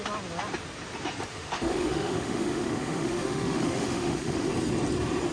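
A few knocks of split firewood pieces being laid on a stack. About one and a half seconds in, a handheld gas torch lights suddenly and runs with a steady loud hiss as its flame is held to the firewood.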